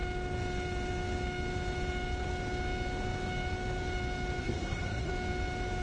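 Electric motor and propeller of an FPV racing wing, heard from its onboard camera, holding one steady whine at wide-open throttle, over the rumble of wind across the microphone.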